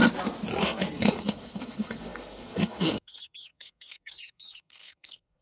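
Piglets grunting and oinking together for about three seconds, then a sudden switch to a rodent's rapid high-pitched squeaks, about four or five a second, that stop shortly before the end.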